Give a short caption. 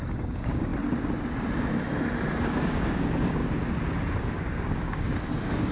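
Wind noise buffeting the microphone over the rumble of a Dualtron Thunder electric scooter's tyres rolling on rough asphalt at riding speed.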